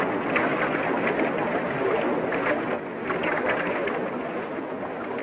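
River rapids: rushing whitewater, a steady wash broken by many small irregular splashes.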